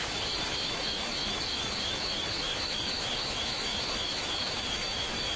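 Chorus of night-calling insects: a steady high trill, with a second insect calling in even pulses about twice a second.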